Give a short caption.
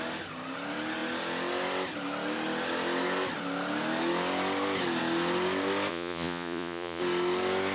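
Early-1970s Chevrolet Nova doing a burnout.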